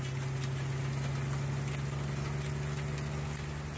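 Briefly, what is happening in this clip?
Heavy hail and rain pelting a semi-truck's cab and windshield, heard from inside the cab, over the steady hum of the truck's engine.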